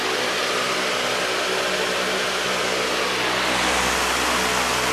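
Dayton metal fan running on high, its blades pitched up to load the motor: a steady rush of air with a faint motor hum underneath. A deeper low rumble comes up about four seconds in.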